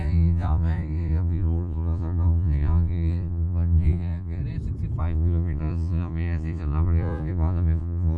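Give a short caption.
A man talking inside a moving Suzuki car, over the steady low rumble of road and engine noise in the cabin.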